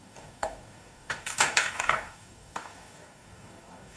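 Metal hand tools clinking and clanking as they are put down and sorted in a loose pile: a sharp clank at the start, another about half a second in, then a quick cluster of clinks around one and a half seconds in.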